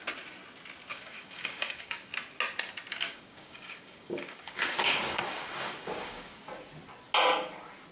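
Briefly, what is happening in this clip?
Clear plastic clamshell packaging of RAM modules being handled and opened: an irregular run of crackling, clicking and clacking of stiff plastic.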